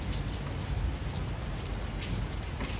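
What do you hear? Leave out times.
Heavy snowfall pattering on leaves and surfaces: a steady hiss scattered with many light, irregular ticks of flakes and drops landing.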